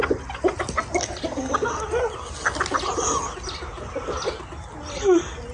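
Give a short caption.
Chickens clucking on and off.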